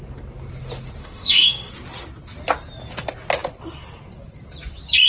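A bird outdoors giving short chirps, one about one and a half seconds in and another near the end. Between them come a few sharp little taps as a soccer cleat is knocked and shaken to clear rubber turf pellets out of its studs.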